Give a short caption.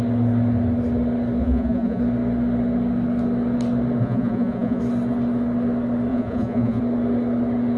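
Steady machine hum, with a few faint ticks.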